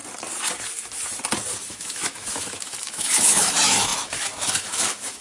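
Cardboard box flaps being pulled open, then crumpled packing paper rustling and crinkling, louder from about three seconds in, with scattered small knocks and scrapes.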